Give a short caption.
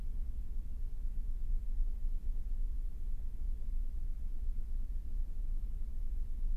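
Steady low rumble with a faint hum, unchanging throughout.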